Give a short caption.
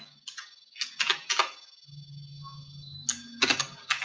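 Computer keyboard being typed on: two runs of quick keystrokes.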